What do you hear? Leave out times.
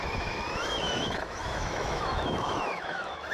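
A Team Associated RC10B4.2 electric RC buggy pulls away and drives hard, its motor and gearing whining up and down in pitch as it speeds up and slows, over tyre and chassis rattle on rough tarmac, heard from a camera on its body shell.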